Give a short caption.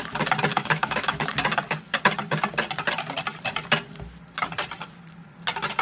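Hand whisk mixing frothy beaten egg white into egg custard batter in a stainless steel bowl.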